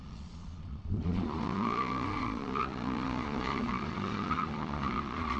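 Pickup truck engine revving up and down, heard from inside the cab, with tires squealing as the truck is driven hard through a turn. The squeal and the revs begin about a second in.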